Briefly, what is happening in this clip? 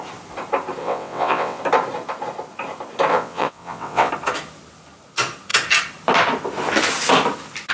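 Irregular clicks, knocks and scrapes of hands and a screwdriver working on a Revox B77 reel-to-reel tape recorder's housing as it is opened up, coming in short clusters with pauses between.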